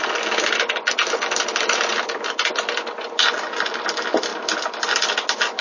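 Phillips screwdriver turning a screw by hand through a wooden base into a drywall anchor: faint, irregular clicks and scrapes of the bit and screw.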